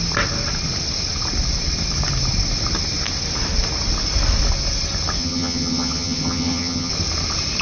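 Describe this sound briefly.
Batter frying in hot oil in a clay pot, a steady sizzle with scattered small pops and clicks.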